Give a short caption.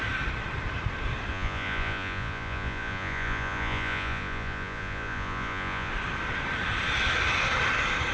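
Fat bike rolling on asphalt.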